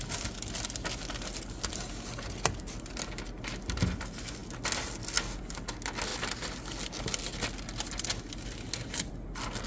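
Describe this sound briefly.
Window tint film crinkling and rustling as it is unrolled and pressed by hand onto the wet rear glass.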